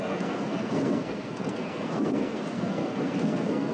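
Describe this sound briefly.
JR West 227-series electric train running at speed, heard from inside the leading car.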